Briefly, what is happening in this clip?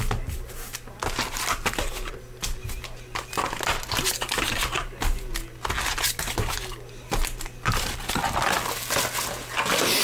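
Foil trading-card packs (2018-19 Donruss Optic basketball) being handled and torn open by hand. Soft rustling and shuffling comes first.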